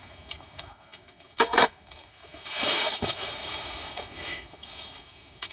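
Small wood campfire crackling with scattered sharp pops, the loudest a little under one and a half seconds in, and a brief soft hiss around the middle.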